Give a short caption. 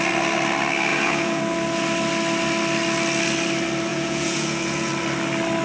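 Electric RC helicopter in flight: a steady rotor and motor whine.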